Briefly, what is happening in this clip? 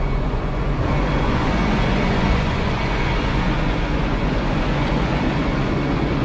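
CLAAS Axion 930 tractor's six-cylinder diesel engine running steadily.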